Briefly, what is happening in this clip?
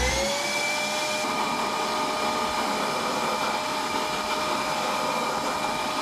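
Vacuum cleaner with a brush nozzle.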